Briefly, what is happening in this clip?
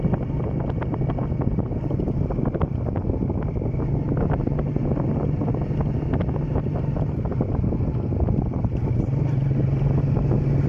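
Motorcycle engine running steadily at cruising speed, with wind buffeting the microphone.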